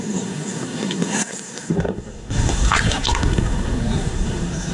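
Water sloshing against the side of a kayak as a fish is released by hand, with a short run of splashes about three seconds in as the fish kicks away.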